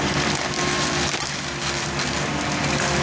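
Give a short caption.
Hydraulic excavator's engine running while its bucket crushes and drags demolition debris, with repeated cracking and crunching of splintering wood and scraping sheet material.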